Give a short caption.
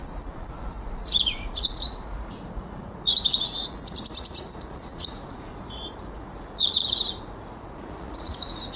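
Birds chirping.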